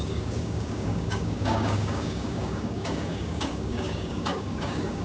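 Background noise of a busy street-food stall: a steady low hum with a few scattered knocks and clinks, the loudest about one and a half seconds in.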